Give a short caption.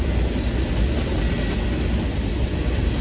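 Union Pacific freight train's cars rolling past, a steady, even rumble of steel wheels on the rails that is heaviest in the low end and never lets up.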